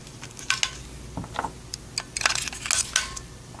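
AA batteries pressed into the plastic six-cell battery holder of a LEGO Mindstorms EV3 brick, giving sharp clicks against the metal contacts. There are two quick clicks about a second in, a short rustle of handling, two more clicks near three seconds and a last click at the very end.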